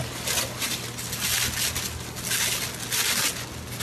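Thin plastic grocery bag crinkling and rustling as it is handled, in several short, faint rustles.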